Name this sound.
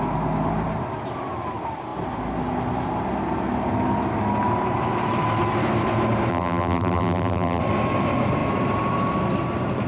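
vehicle engine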